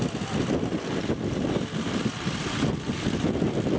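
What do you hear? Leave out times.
Walking-tractor (motoculteur) engine running steadily.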